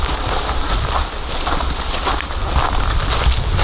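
Footsteps on dirt and gravel, about two a second, over a steady low rumble, with one sharp click about two and a half seconds in.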